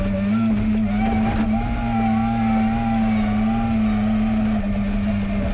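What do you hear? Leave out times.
Wheel loader's diesel engine running steadily at working revs.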